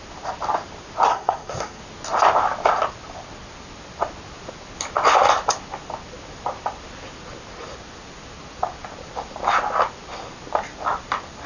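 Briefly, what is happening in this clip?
A dog working a plastic treat-puzzle board with its nose: irregular short scrapes, clicks and knocks as the plastic covers slide and the pieces are nudged, in scattered clusters with pauses between.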